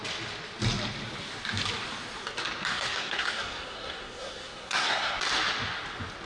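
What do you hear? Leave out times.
Ice hockey play on the rink.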